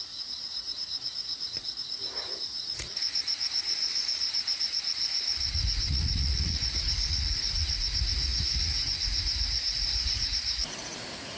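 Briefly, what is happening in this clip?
Insects chirring in a steady, fast-pulsing high drone.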